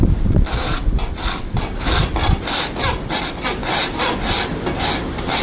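Farrier's hoof rasp filing a horse's hoof, in steady back-and-forth scraping strokes about three a second, after a few dull knocks at the start.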